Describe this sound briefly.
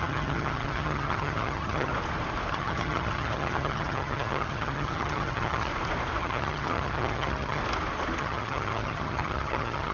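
Steady rain falling.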